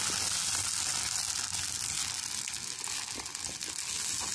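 Rice batter sizzling on a hot griddle as it is spread into a round by hand, with faint crackles; the hiss slowly dies down.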